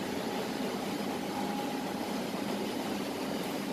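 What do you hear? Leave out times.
Industrial shallot and garlic frying machine running: a steady mechanical drone from its motor-driven stirring arm turning through the frying batch.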